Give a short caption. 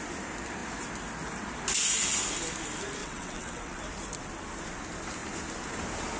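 Street traffic: cars passing one after another, the noise swelling and fading as each goes by, with one sharp short tap or knock late on.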